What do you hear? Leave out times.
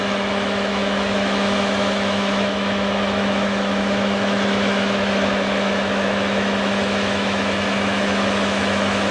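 John Deere X9 combine harvesters running while harvesting wheat.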